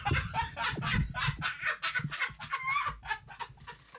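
A man and a woman screaming and yelping in fright in short, rapid, wavering cries, with heavy low thumps in the first second or so.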